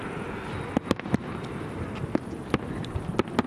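Fireworks shells bursting in the distance: about eight sharp bangs at uneven intervals, several close together in the middle. This is the finale of the display.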